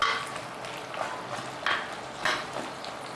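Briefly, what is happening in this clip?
Shallots, garlic cloves and curry leaves sizzling in oil in an earthen clay pot, with a steady hiss. A ladle stirs them, scraping and knocking against the pot in short runs of strokes several times through.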